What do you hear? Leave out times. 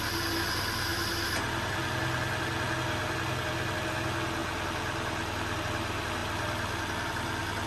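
1992 Citroën XM's 121 hp engine idling steadily.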